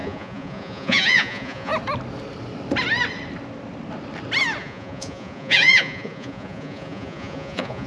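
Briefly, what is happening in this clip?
Gulls calling over and over.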